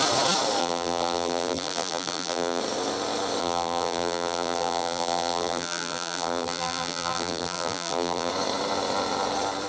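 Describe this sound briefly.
Two-stroke chainsaw running at high revs and cutting into Java plum wood, the engine pitch rising and falling under load.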